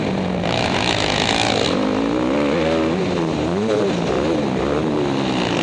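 Dirt bike engine heard from the rider's helmet camera, revving up and down repeatedly as the throttle is worked, its pitch rising and falling about once a second. A burst of rushing hiss comes about half a second in and again near the end.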